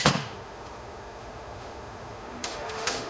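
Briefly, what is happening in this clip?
An 80 lb pistol crossbow shooting a bolt: a sharp snap of the string.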